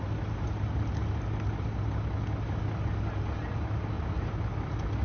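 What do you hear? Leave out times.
Engines of parked emergency vehicles idling, a steady low rumble.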